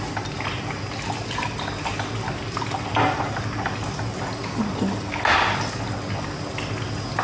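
Cold water being poured little by little into beaten yogurt for lassi, a steady liquid sound, with a sharp clink of a utensil or vessel a little before the middle-to-late part and a softer knock earlier.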